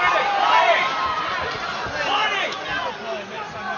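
Speech: people's voices talking and calling out, with no other distinct sound standing out.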